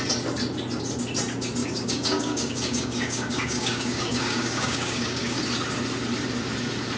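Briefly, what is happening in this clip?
Water glugging out of a plastic jug as it is poured into a large stainless steel stockpot.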